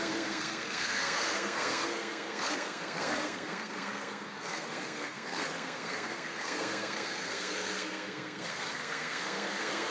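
A monster truck's supercharged V8 engine, on the Grave Digger truck, revving up and down again and again at high volume.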